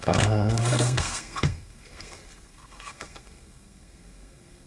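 A man's short hum of about a second, followed by a sharp click and a few faint handling taps.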